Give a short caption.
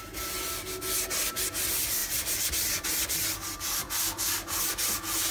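A sponge scrubbing a wet stovetop in rapid back-and-forth scratchy strokes.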